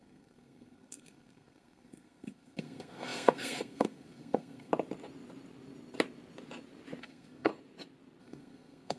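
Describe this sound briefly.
Kitchen knife cutting broccoli on a wooden cutting board: sharp knocks at uneven intervals. After them comes a steady hiss with a few scattered knocks.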